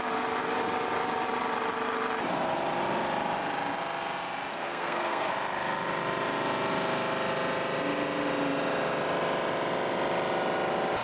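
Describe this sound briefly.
CNC polishing machine at work, its spinning buffing wheels pressed against metal parts: a steady motor hum under a loud hiss of wheel on metal. The sound changes abruptly a few times.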